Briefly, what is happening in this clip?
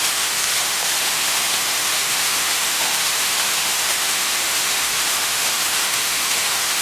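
Steady rain falling: an even hiss of many drops, with now and then a single louder drop standing out.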